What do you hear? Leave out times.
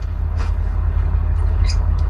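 Semi truck's diesel engine idling steadily.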